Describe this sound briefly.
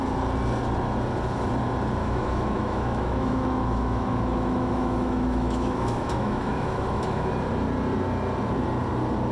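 Koehring 440 dragline's engine and machinery running steadily under load, heard loud from inside the cab, while the bucket is dragged through the pit and hoisted out; the engine note shifts a few times as the load changes.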